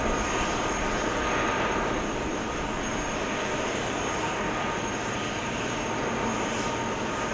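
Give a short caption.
Jet airliner noise on the apron during pushback: a steady rushing hum with high whining tones.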